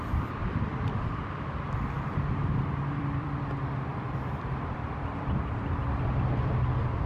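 Steady low engine hum with outdoor traffic noise, and a few faint ticks.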